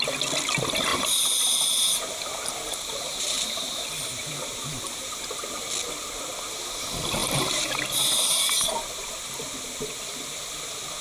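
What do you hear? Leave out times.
Scuba diver breathing through a regulator underwater.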